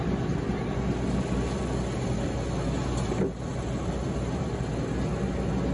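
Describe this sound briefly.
Frick sawmill running under Caterpillar engine power: a steady, loud engine drone with the big circular saw and carriage working.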